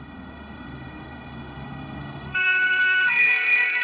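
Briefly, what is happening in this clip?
Diesel engines of fire engines pulling out, growing louder.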